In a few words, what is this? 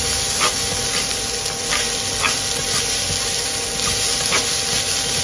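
frying pan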